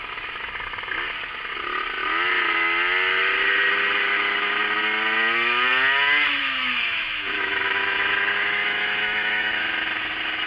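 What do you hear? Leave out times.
Yamaha TZR two-stroke motorcycle engine under way, its pitch rising with the throttle and falling as it eases off and shifts, over wind noise on the camera microphone.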